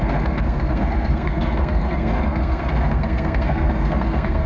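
Loud, steady, low rumbling drone from the amplified sound system of a live rock concert's drum segment. There is no clear beat, only a deep bass rumble with a few sustained tones above it.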